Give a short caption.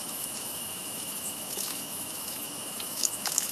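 Crickets chirping steadily as one continuous high trill.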